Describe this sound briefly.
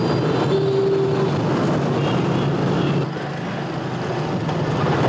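Busy street traffic with motorbike and car engines running.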